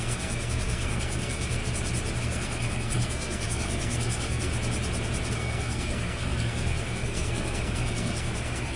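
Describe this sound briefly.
Lamy Studio fountain pen with a medium nib scratching back and forth on paper as it hatches in an ink swatch, over a steady low hum.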